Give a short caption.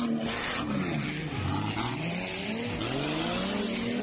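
Modified off-road 4x4's engine revving hard as it churns through a mud pit, its pitch climbing and dropping again and again.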